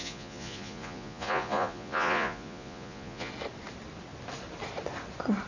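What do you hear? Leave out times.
Hands handling thin paper strips and a glue tube on a table: faint rustling and small ticks.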